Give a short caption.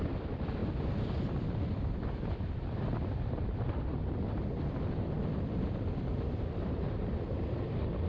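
Durg Humsafar Express passenger train running at speed, heard from on board: a steady rumble of wheels on rail with wind buffeting the microphone.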